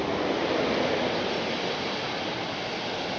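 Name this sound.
train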